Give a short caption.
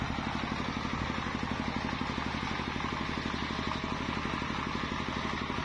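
Single-cylinder diesel engine of a mobile circular-saw sawmill running steadily at speed, driving the saw.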